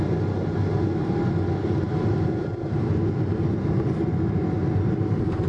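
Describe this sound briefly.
Cabin noise of a Boeing 777-200 on final approach: the engines and rushing air make a steady roar, with faint engine whine tones that drift slightly in pitch.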